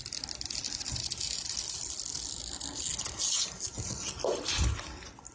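Strip of tape rustling and scraping as it is pulled through the gap under a door to draw the lever handle down, with two short knocks near the end.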